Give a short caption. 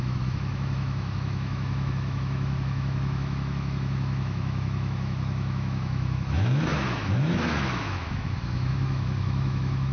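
1982 Holden VH Commodore's engine idling steadily through a large exhaust pipe.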